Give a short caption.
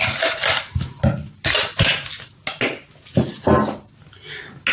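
Wire whisk beating banana cake batter in a plastic mixing bowl.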